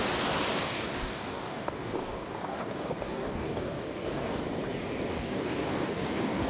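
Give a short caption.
Ocean surf breaking and washing up the beach close by, with wind buffeting the microphone.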